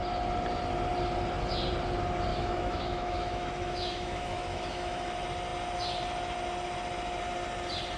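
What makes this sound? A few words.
machine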